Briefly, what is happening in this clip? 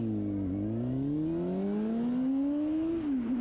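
Motorcycle engine idling steadily.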